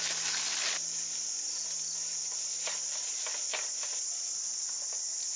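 Steady high-pitched buzzing of insects, with a few light clicks around the middle.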